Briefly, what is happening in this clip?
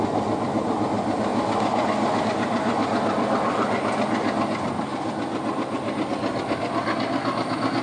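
Passenger coaches of an express train rolling past on the track, their wheels clattering steadily over the rail joints as the tail of the train moves away.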